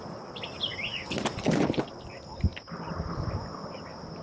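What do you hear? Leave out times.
A steady high-pitched insect drone with scattered small bird chirps.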